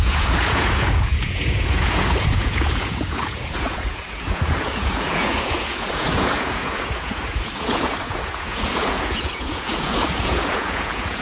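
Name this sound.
sea waves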